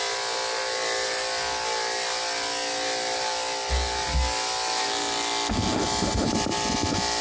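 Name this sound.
hair clippers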